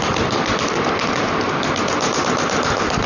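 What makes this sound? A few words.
keyboard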